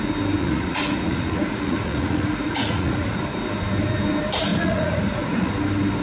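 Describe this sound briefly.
Steady hum of commercial bakery machinery.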